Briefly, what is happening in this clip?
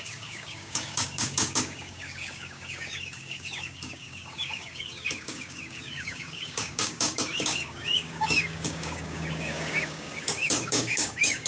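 A flock of Muscovy ducks and ducklings feeding on scattered grain: a constant chorus of thin, high duckling peeps, broken by several runs of rapid sharp clicks.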